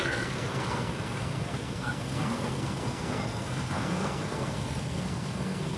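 Late model stock car engines running on the track, a steady low rumble.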